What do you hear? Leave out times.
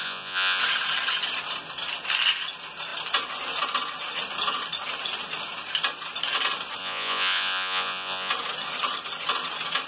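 Lego Technic Great Ball Contraption loop running: small electric motors driving plastic conveyor belts and a stepper, with many small plastic balls clattering through the modules.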